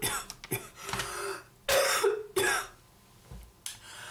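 A woman's coughing fit: about five harsh coughs in quick succession, the loudest about two seconds in, with gasping breaths between them.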